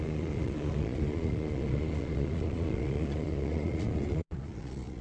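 Docked passenger ferry's engines running with a steady low rumble and a faint thin whine above it. The sound cuts out for an instant about four and a half seconds in.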